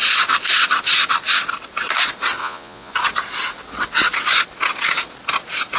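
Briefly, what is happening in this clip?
Scissors cutting through cloth: quiet, crisp snips and the blades sliding along the fabric, in runs with short pauses.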